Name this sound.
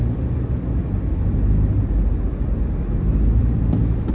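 car interior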